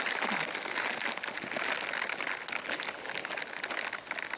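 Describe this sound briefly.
Crackling, rustling sound of grass blades brushing against the onboard camera's microphone, a dense patter of tiny clicks that slowly fades.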